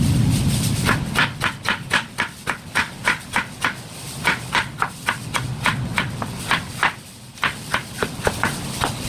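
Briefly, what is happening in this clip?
Kitchen knife chopping Korean radish into matchsticks on a wooden cutting board.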